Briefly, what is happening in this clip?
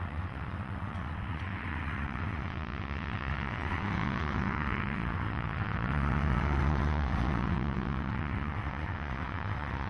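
Loud low rumble of a car on the move, heard from inside its cabin, with a steady low engine tone.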